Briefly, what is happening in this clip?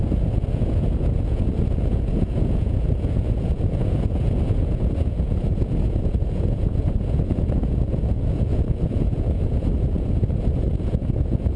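Touring motorcycle cruising steadily at road speed: a constant low rumble of engine and wind rushing over the camera's microphone.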